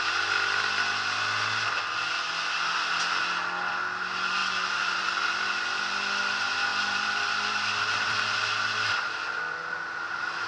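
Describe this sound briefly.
SEAT Ibiza SC Trophy race car's engine heard from inside the cockpit at racing speed, its pitch climbing and dropping through gear changes and braking.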